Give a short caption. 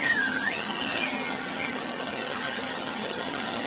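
Steady low hum of a hospital room.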